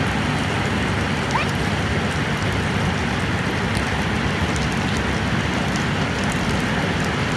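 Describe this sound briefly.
Steady rain falling on the ground and concrete, an even hiss with scattered drop taps throughout.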